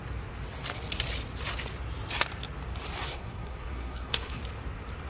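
Scattered rustles and a few sharp clicks over a low steady rumble, with the loudest click about two seconds in.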